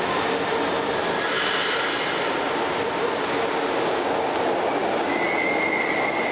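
São Paulo Metro train running slowly along an underground station platform, with a loud steady rumble. A high-pitched squeal comes in about five seconds in.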